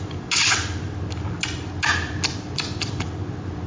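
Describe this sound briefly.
Soup being slurped from a spoon in short, noisy sips, with small clicks of a metal spoon against a ceramic bowl in between.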